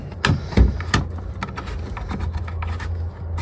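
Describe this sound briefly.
Irregular clicks, taps and rustles of Romex cable being worked through the knockouts of a plastic electrical box.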